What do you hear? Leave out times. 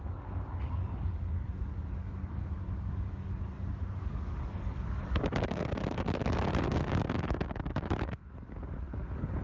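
Inside a moving Volkswagen car: a steady low engine and road hum.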